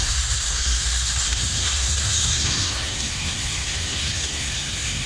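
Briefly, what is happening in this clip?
Zipline trolley pulley rolling along a steel cable, a steady whirring rush mixed with wind on the microphone. A faint whine rises in pitch as the rider picks up speed.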